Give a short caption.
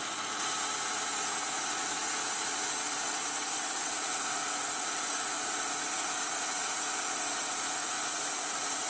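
Bridgeport milling machine running steadily, its cutter taking a very light cut that shaves about five thousandths off the side face of a connecting rod as the rotary table turns the rod. It makes an even, multi-toned whine.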